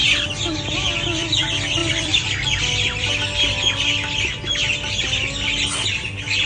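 Farmyard ambience of hens clucking and small birds chirping, steady and busy throughout.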